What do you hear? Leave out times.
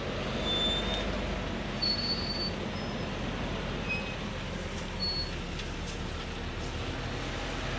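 Diesel engine of a truck heavily loaded with acacia logs, running steadily under load as it climbs a steep dirt track, with a little tyre and body noise.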